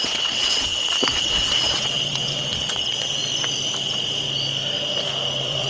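Night chorus of crickets and other insects, a steady shrill trill with pulsed chirps above it. Scattered snaps and rustles of someone pushing through brush, and a low steady hum that starts about one and a half seconds in.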